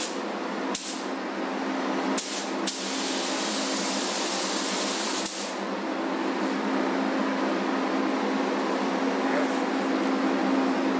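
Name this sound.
spray gun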